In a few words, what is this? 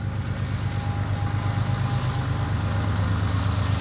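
freight train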